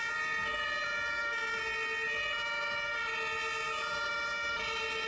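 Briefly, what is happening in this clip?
German fire-engine two-tone sirens (Martinshorn) sounding continuously, their high and low notes alternating in a steady rhythm, with more than one siren overlapping. Low traffic rumble runs underneath.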